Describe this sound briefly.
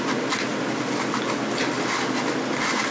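Meffert's Gear Shift gear puzzle being twisted by hand, its plastic gears and pieces giving a scatter of faint clicks and rattles as the front is rotated.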